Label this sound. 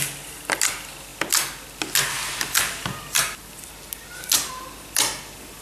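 slime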